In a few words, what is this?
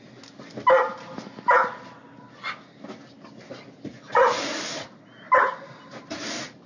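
dog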